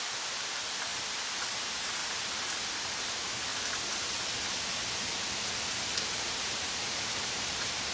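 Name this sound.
rain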